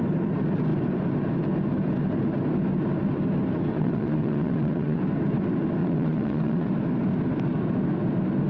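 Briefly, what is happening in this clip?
Boeing 737 jet engines running steadily, heard from inside the passenger cabin over the wing as a loud, even rumble and rush.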